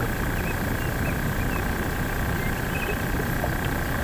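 Steady low outdoor rumble with a thin steady whine and a few faint, scattered bird chirps.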